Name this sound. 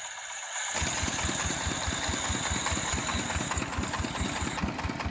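diesel engine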